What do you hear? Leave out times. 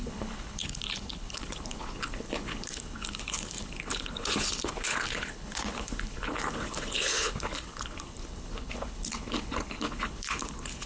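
Close-miked chewing and biting of sauce-coated (yangnyeom) fried chicken.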